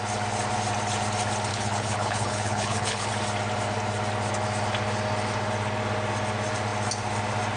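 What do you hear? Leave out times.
A steady mechanical hum, even throughout, over a hiss with many light ticks, as half-and-half is poured and whisked into a hot flour roux in a stainless skillet.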